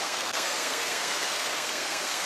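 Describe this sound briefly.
The Rhine Falls rushing steadily: a great mass of river water pouring over rocks and churning into white water below, as one even, unbroken roar of water.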